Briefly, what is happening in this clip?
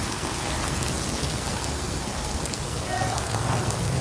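Water sprinkling from a watering can's rose onto soil and tulip leaves: a faint, steady hiss of falling droplets with scattered small drips.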